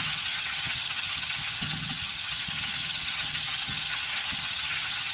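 Raw black tiger shrimp sizzling steadily as they are laid by hand into hot garlic oil and aromatics in a wok over high heat.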